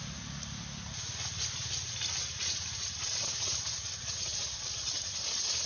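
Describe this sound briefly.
Outdoor forest ambience: a steady high-pitched whine over a low rumble.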